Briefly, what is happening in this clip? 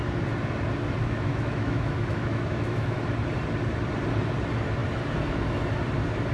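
Subway car interior running noise with a steady low hum as the train pulls into a station.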